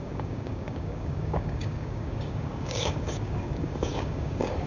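A person biting into and chewing a piece of raw cucumber, with crisp crunches. The loudest bite comes about two and a half seconds in, followed by a few smaller crunches.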